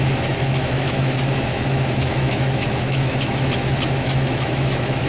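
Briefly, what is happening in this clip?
Hand trigger sprayer squirting leak-detector soap onto a thermostatic expansion valve's flare fittings to pinpoint a slow refrigerant leak.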